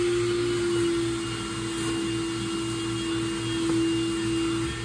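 Vacuum cleaner running in another room: a steady motor whine on one held pitch over a low hum, dipping briefly about four and a half seconds in.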